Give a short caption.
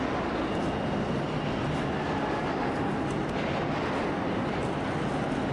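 New York City subway train coming into a station, a loud steady rumble of the train on the rails.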